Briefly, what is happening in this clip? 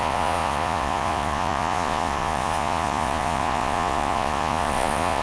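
Train running steadily along the line, heard from inside the driver's cab: a loud, even rumble and rushing noise with no breaks.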